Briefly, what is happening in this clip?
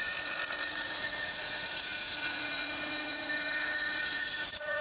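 A 4-axis CNC router spindle whines steadily while its bit cuts a wooden blank turning on the rotary axis, carving it into a gourd shape. The noise of the cutting shifts a little in loudness now and then as the bit moves along the piece.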